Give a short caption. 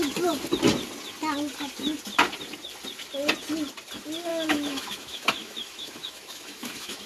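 Dry wooden firewood sticks clattering and knocking against each other and the plank deck as they are picked up and stacked, in scattered knocks throughout. A rapid high chirping runs in the background at times.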